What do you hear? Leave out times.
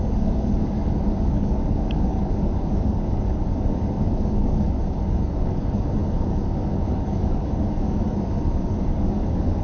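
Steady low rumble of a car's road and engine noise, heard from inside the cabin while driving.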